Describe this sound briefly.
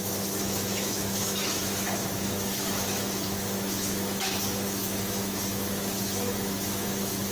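A bristle broom sweeping a tiled floor in short, repeated scratchy strokes.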